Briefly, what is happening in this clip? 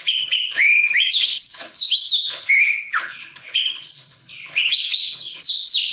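Greater green leafbird (cucak ijo) singing in rapid bursts of high, sweeping and falling chirps and whistles.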